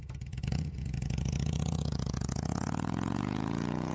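Motorcycle engine running with a fast pulsing beat, then revving up in a slow, steady rise in pitch from about two seconds in.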